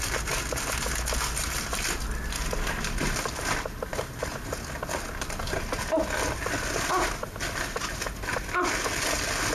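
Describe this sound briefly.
Scissors cutting open a plastic mailing bag and the wrapping inside being pulled apart: plastic crinkling and rustling throughout.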